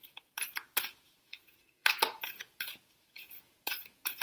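A deck of tarot cards being shuffled by hand: quick, irregular flicks and soft snaps of card against card, coming in several short runs.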